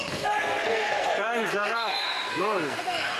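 Handball match on an indoor wooden court: a ball bouncing on the floor among players calling out to each other.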